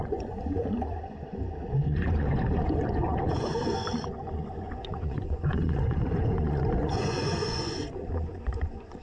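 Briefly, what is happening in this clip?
Underwater sound of a scuba diver breathing through a regulator.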